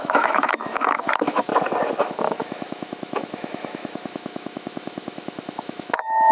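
A single air rifle shot near the end: a sharp crack followed by a short ringing tone. Before it come rustling in vegetation and then a fast, even ticking, about ten ticks a second.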